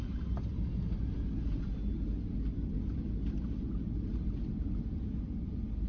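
Airbus airliner heard from inside the cabin while rolling fast along the runway: a steady, loud, low rumble of engines and wheels on the runway surface.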